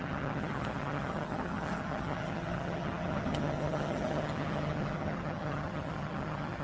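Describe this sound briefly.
Road traffic on the highway bridge overhead: a steady rumble of tyres and engines that swells and eases a little as vehicles pass.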